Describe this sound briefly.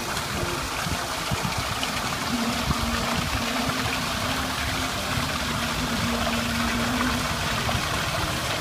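Steady outdoor background noise, an even soft rushing hiss.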